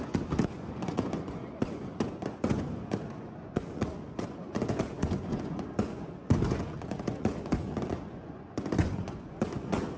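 Fireworks going off in a rapid, continuous barrage of bangs and crackles. Heavier booms come about six and eight and a half seconds in.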